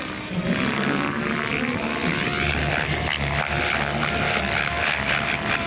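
Electric Minicopter Diabolo RC helicopter's rotor blades and motor running in aerobatic flight, the pitch rising and falling as it manoeuvres, with a repeated blade chop in the second half. Wind rumbles on the microphone.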